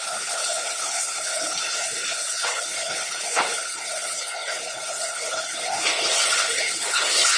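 Steady hiss of a pot cooking on a gas stove, just after curd has been poured into the hot prawn masala, with a couple of light clicks. Near the end a spoon knocks against the pot as it is stirred.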